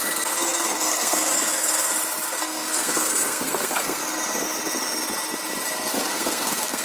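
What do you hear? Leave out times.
Band saw running and cutting curves through a thick wooden board: a steady machine hum under the rasp of the blade in the wood, broken by a few very short dropouts.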